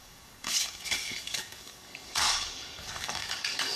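Board game cards and cardboard being handled, with soft rustles and one sharp slap a little over halfway through, then light ticking and clicking as the pieces are moved.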